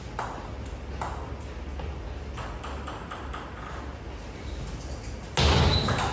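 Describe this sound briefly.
Table tennis ball clicking off rackets and table in quick succession during a rally.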